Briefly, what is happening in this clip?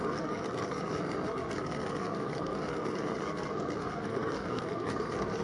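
Roland Aircraft Z602 ultralight's piston engine and propeller droning steadily in cruise, heard inside the cockpit.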